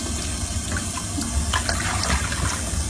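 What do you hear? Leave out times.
Tap water running steadily into a sink, with a few short, sharper splashy sounds over it.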